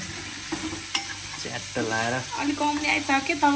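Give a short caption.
A steady sizzling hiss with people's voices talking over it now and then.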